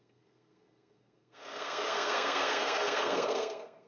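Horizontal metal-cutting bandsaw cutting steel bar stock: a loud, even rasping noise that starts about one and a half seconds in, runs for about two and a half seconds and fades out near the end.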